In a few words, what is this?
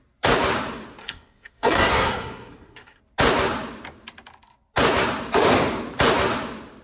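pistol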